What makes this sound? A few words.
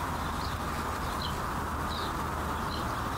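bird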